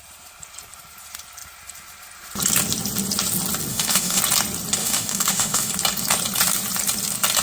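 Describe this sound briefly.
Slices of Spam frying in hot oil in a pan.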